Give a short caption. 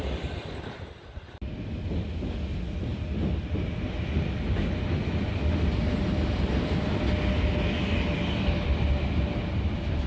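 Freight wagons of a long container train rolling past, wheels clattering over rail joints.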